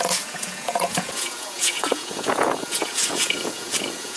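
Metal hand tools clicking and tapping on an aluminium engine crankcase and cylinder head, a handful of short, sharp clinks with soft handling rustle between them; the loudest clink comes about two seconds in.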